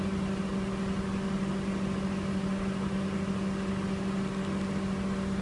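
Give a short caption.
Steady machine hum with a strong low tone and no change in level, like an engine or motor running at idle.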